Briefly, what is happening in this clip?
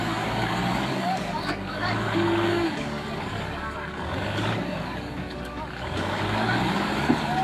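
Farm tractor engine running hard under load, its pitch rising and falling as the rear wheels spin and churn in deep paddy mud, with people calling out over it.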